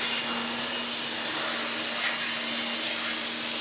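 Handheld electric air blower running steadily with a high whine, blowing dust out of a variable frequency drive's power module.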